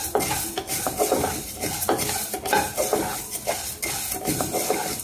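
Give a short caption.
Wooden spatula stirring fenugreek and coriander seeds as they dry-roast in an empty kadhai: the seeds rattle and skitter across the pan's metal with a steady stream of irregular clicks and scrapes.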